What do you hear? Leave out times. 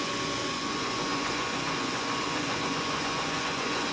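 Robot vacuum cleaner running with a steady whir of its suction motor and brushes.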